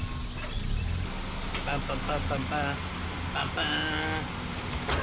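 Car engine running at low revs under light load while it pushes a dead pickup truck along, a steady low rumble. Muffled voices come in briefly partway through.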